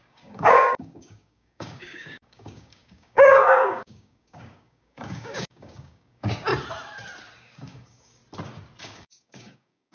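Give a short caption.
A dog barking in separate bursts.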